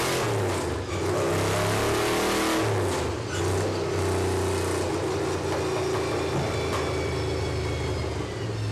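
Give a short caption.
Super 6000 stock car's V8 race engine running on a chassis dynamometer. The engine note rises and falls again and again as it is revved.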